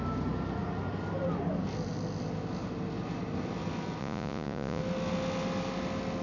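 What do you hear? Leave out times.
MAN D0836 six-cylinder diesel and ZF automatic gearbox of a Van Hool NewA309 city bus, heard from inside the bus while driving.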